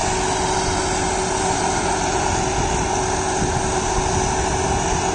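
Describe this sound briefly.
John Deere 5075E tractor's 2.9-litre common-rail diesel running steadily under load, driving a Shaktiman Tusker rotary tiller through the PTO. The tiller's blades spin through soil and banana stalks with a continuous churning.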